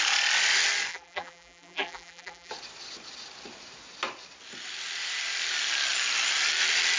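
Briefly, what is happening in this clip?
Skil 500-watt jigsaw running and cutting a thin piece of wood, its motor pitch dipping and rising as it works.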